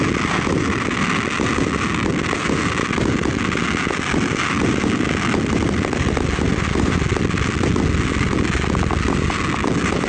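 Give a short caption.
Fireworks finale barrage of many cakes firing at once: a dense, continuous stream of rapid overlapping bangs and crackle with no pause.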